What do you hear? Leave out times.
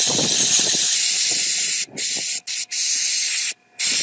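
Compressed-air spray gun with a siphon cup hissing as it sprays, stopping and starting several times.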